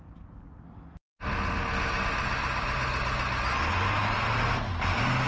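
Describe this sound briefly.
Short school bus engine revving hard as the bus pulls away across gravel, its tyres churning the gravel in a burnout attempt. After a quieter opening and a sudden cut.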